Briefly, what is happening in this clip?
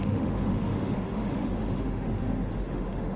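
Car engine and tyre road noise heard from inside the cabin, running steadily while driving at a constant speed.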